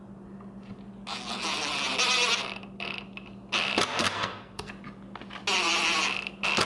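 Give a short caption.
Workbench assembly of a pine face-frame joint: wooden rails and a face clamp knocking on the bench, pocket screws handled, and several short runs of a cordless drill driving pocket-hole screws.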